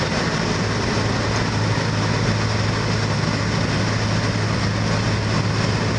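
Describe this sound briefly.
An asphalt milling machine cutting the road surface: a heavy diesel engine runs under load with a steady low hum, under the dense, even grinding of the cutting drum and conveyor carrying the millings.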